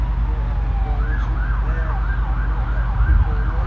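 A siren sliding slowly down in pitch, then switching about one and a half seconds in to a quick rising-and-falling yelp about twice a second. A steady low hum runs underneath.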